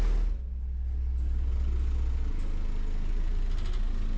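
Pickup truck's car-audio subwoofers playing a very loud, deep steady bass tone for a sound-pressure-level meter reading. The lowest note cuts out about half a second in, and the remaining bass drops lower around two and a half seconds in.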